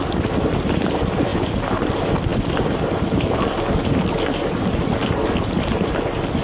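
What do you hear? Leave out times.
LG dishwasher in its wash cycle, heard from inside the tub: water jets from the spray arms spraying steadily over the dishes and racks, with the circulation pump running underneath.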